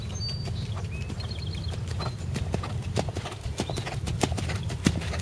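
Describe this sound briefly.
Hoofbeats of a horse moving under a rider on sand arena footing.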